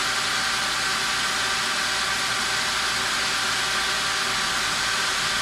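Cordless drill running steadily, its quarter-inch bit cutting a hole into the end of a piece of aluminum stock, with an even whine.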